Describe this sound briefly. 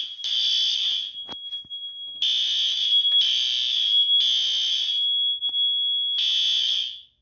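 System Sensor SpectrAlert Advance horn strobe sounding a fire alarm in the temporal-three pattern, groups of three loud horn blasts with a pause between groups. A few clicks come first as the Fire-Lite BG-12 pull station is pulled.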